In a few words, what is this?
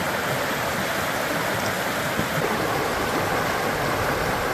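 creek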